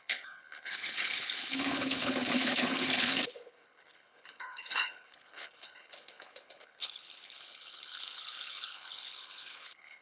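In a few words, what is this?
water tap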